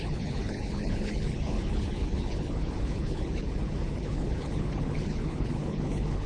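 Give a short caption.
Busy city street ambience: a steady low rumble with faint background hubbub and no distinct events.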